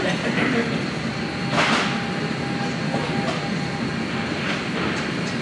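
Busy gym ambience: a steady background rumble of machines and air handling with faint voices, and a sharp clank of gym equipment about one and a half seconds in.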